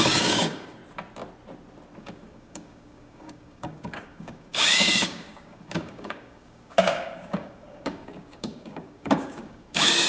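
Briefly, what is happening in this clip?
Cordless drill-driver backing out Phillips-head screws, in several short runs, each a rising whine as the motor spins up, with small clicks of handling between them.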